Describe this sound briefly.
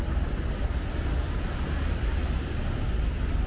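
Steady, loud low rumble of motor vehicles and engines.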